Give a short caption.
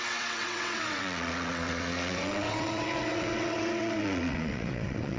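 Scat hovercraft's Rotax 503 twin-cylinder two-stroke engine running hard.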